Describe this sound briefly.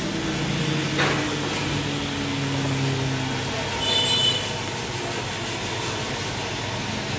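Electric spindle of a CNC wood router winding down after a carving job: a machine hum that falls slowly and steadily in pitch.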